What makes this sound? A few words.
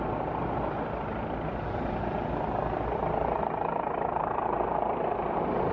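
helicopter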